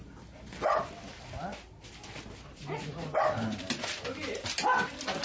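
Dogs barking: a few short, separate barks a second or two apart.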